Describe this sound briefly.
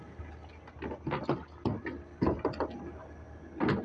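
Irregular knocks and thuds on a small boat's deck, about half a dozen.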